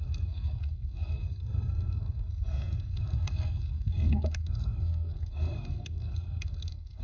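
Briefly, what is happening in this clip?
Underwater sound taken through an action camera's waterproof housing.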